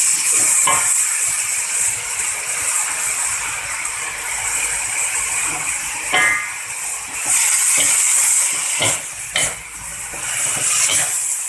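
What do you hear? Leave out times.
Shredded cassava leaves sizzling in hot oil in a wok as a wooden spatula stirs and scrapes them, with scattered sharp knocks of the spatula against the wok and louder swells of sizzling each time the leaves are turned.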